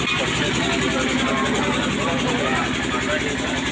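A steady low engine-like drone runs throughout under faint background voices of a crowd, with a short sharp sound right at the start.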